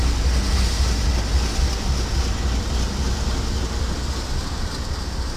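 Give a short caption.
Diesel-electric freight locomotive's engine running as it passes close by, a steady deep rumble with a hiss over it.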